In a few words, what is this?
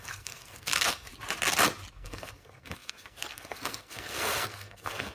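fabric rustling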